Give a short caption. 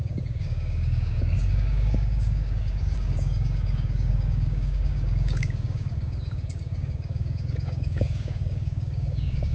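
Outdoor riverside ambience.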